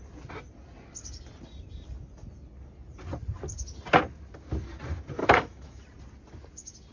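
A small bird repeats a short, high, falling chirp about every three seconds over a low outdoor rumble. A few sharp thumps come in the middle, the two loudest about three and a half and five seconds in.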